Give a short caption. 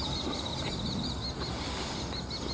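Outdoor ambience.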